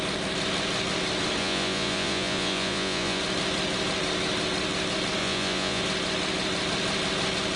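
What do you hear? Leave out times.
Infiniti EX35's low-mileage 3.5-litre VQ V6 (about 17,000 miles) idling steadily under the open hood.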